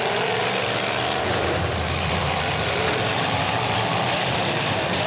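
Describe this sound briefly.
Several demolition derby car engines revving hard, their pitch rising and falling as the cars reverse and ram one another. A few sharp bangs of car-to-car impacts stand out.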